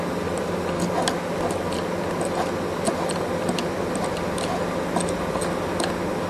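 Small, irregular plastic clicks and taps as the parts of a washing machine pressure switch are handled, over a steady faint hum.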